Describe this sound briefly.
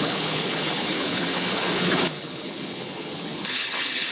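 Hot fat sizzling in a large aluminium cooking pot.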